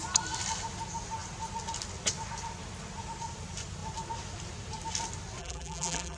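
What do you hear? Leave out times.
A baby monkey rummaging in cut grass piled on a plastic bag: scattered rustles and a few sharp crackles.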